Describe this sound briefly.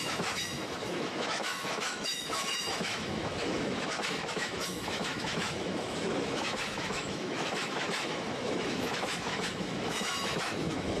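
Loaded open box wagons of a freight train rolling past, their wheels clattering over the rail joints in a steady clickety-clack.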